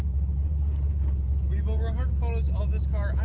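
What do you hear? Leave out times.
1976 Chevrolet Corvette's small-block V8 pulling steadily, heard from inside the cabin while driving.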